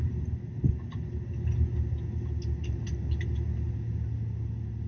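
Airliner cabin noise as the plane rolls on the ground after landing: a steady low rumble of engines and wheels, with a thump at the start and another just under a second in.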